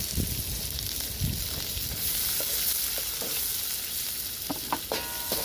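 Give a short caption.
Food sizzling in a frying pan while a utensil stirs it, clicking and scraping against the pan.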